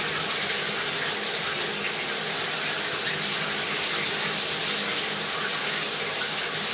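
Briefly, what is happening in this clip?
Bathroom shower running: a steady, unbroken spray of water.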